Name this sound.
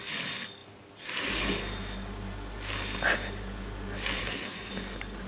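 milk frother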